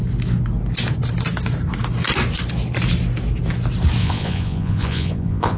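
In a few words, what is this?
paper wrapping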